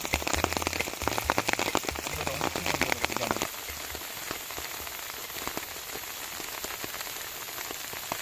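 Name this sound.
rain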